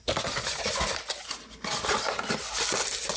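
Packaging being handled: crinkling and rustling of wrapping with small irregular clicks and taps as a small part is taken out of its box.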